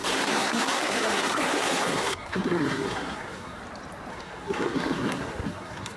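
Water trickling and splashing around a kayak on a still creek, a steady hiss that cuts off suddenly about two seconds in, leaving only faint quiet ambience.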